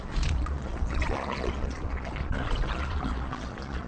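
Water trickling and lapping around a kayak in shallow water, with scattered small drips and ticks.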